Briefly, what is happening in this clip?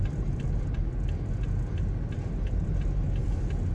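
Steady low rumble of a car driving in traffic, engine and road noise heard from inside the cabin.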